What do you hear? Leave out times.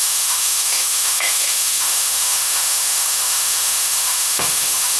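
Chopped red onion sizzling steadily in hot olive oil in a pot as it is sautéed, with a utensil clicking and scraping against the pot as it is stirred.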